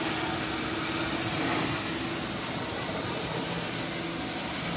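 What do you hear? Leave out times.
Electric pressure washer (Ryobi 1600) spraying water across a stripped car's metal floor: a steady hiss of spray over a steady motor hum, with a shop vac running and sucking up the water.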